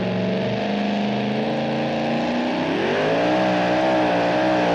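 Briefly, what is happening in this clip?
Pulling truck engine revving up on launch.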